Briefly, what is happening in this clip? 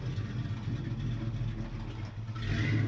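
Chevrolet 348 'W' V8 in a 1940 Chevy truck running, with a steady low exhaust note.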